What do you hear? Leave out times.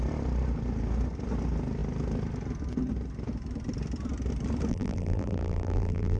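ATV engine running continuously under the rider as it climbs a dirt trail, with a low steady drone whose loudness rises and dips with the throttle.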